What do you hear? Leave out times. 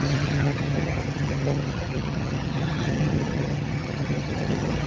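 Motorcycle riding along with wind buffeting the microphone.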